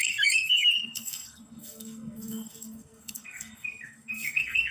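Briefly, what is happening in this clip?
Oriental magpie-robin singing. Each phrase opens with a clear, high whistle and runs into a rapid string of varied, chattering notes.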